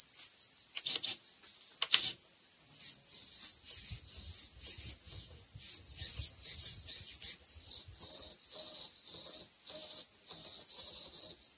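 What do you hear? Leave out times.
A steady, high-pitched chorus of insects, with faint scattered clicks underneath.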